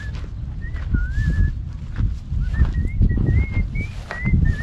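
Footsteps and rustling on a grassy dirt path with a heavy low rumble of wind and handling on the microphone, over which a run of short, wavering high whistles comes and goes, most of them near the middle and end.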